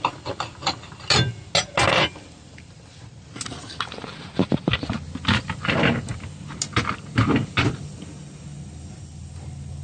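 A knife sawing through a crusty bread roll on a plate, making sharp crackly scrapes, then a cluster of knocks and clicks from the phone camera being handled, then a faint steady hum near the end.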